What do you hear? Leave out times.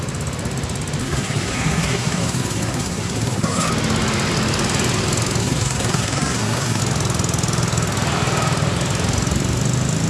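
Busy street traffic made up mostly of motor scooters, with cars mixed in.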